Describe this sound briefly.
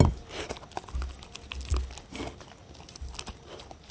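A dog eating from a ceramic plate right at the microphone: wet chewing and licking with many sharp, irregular clicks of teeth and tongue against the plate as it licks up the last of a soft meal.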